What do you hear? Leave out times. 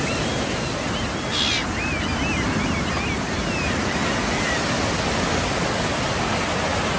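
Sea surf.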